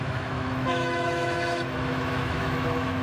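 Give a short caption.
WDP4 diesel-electric locomotive (EMD two-stroke engine) running under power as it hauls an express train at speed, with a steady, loud engine drone.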